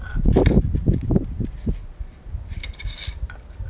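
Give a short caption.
Handling noise: scattered clicks and scrapes as the air rifle's brass fittings and parts are handled.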